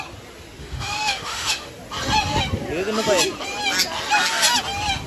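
A flock of white domestic geese honking, many short calls following one another several times a second, with a low rumble around the middle.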